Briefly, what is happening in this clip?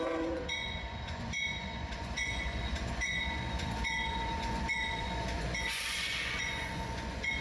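GE ES40DC locomotive with its GEVO V12 diesel approaching and passing close by.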